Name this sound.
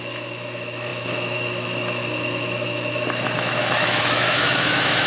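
sewing machine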